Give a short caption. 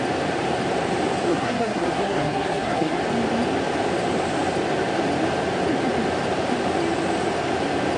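Steady diesel drone of a self-propelled modular transporter's power pack running.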